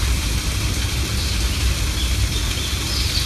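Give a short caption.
Outdoor ambience: a steady low rumble with faint bird chirps scattered throughout.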